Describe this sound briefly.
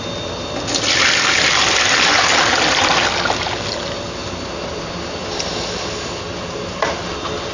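Liquids being poured in a kitchen.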